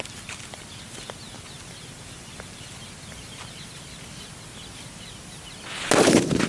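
A small firecracker going off with a single loud, sharp bang about five and a half seconds in, its boom dying away over about a second. Faint footsteps on dirt come at the start, then a quiet stretch while the fuse burns.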